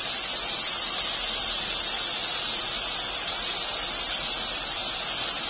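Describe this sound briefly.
Besan sev strands deep-frying in hot oil: a steady sizzling hiss of bubbling oil.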